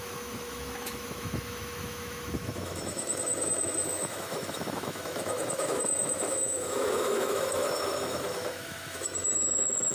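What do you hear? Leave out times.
Metal lathe facing the steel end of a truck axle flange, the cutting tool squealing against the metal over the running machine.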